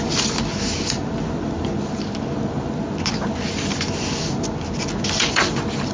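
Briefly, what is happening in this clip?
Paper rustling softly in a few brief scrapes and crinkles as the pages of a handmade junk journal are turned and its tags and cards handled.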